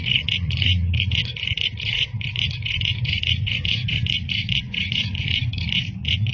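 Dusk chorus of small calling animals: many high, rhythmic chirps, about four or five a second, over a low steady rumble.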